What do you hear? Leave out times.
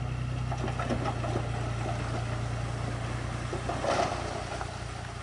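Diesel engine of a Komatsu D51PX crawler bulldozer running steadily, with clanking and rattling from its tracks and the stone and debris being pushed.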